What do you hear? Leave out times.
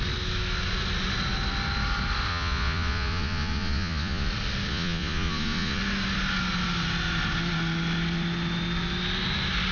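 1998 Suzuki GSX-R 600 SRAD's 599 cc inline-four engine running under way, its pitch rising and falling slowly with the throttle.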